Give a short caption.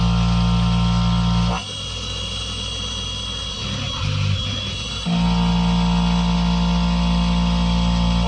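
Skyfire SVM1 mini CNC vertical mill facing aluminium stock: the spindle and face mill run steadily.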